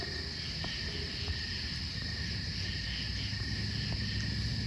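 Crickets chirping, a faint steady chorus with a soft pulsing beat a few times a second, over a low rumble.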